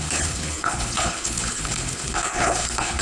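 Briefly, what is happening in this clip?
Edible gum (gond) sizzling as it fries and puffs up in hot ghee in a kadhai.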